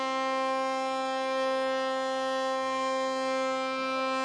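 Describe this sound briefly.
A ship's horn sounding one long, steady, unwavering blast.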